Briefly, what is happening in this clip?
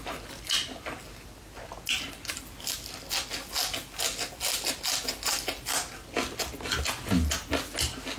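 Close-up eating sounds: a mouthful of rice and chicken rica-rica being chewed, giving an irregular run of short wet clicks and smacks.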